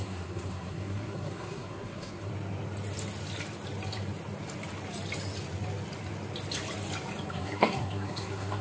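Cooked mustard oil being strained: poured from a small bowl through a fine mesh strainer into an aluminium saucepan, trickling and dripping faintly. One light clink about eight seconds in.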